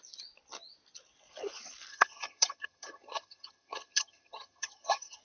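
A person biting into and chewing a ripe mango close to the microphone: many short, irregular smacks and clicks of eating.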